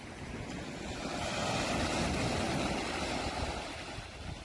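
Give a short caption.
Small sea waves breaking and washing up the beach.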